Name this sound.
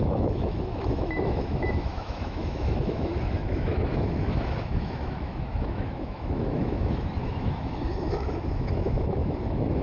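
wind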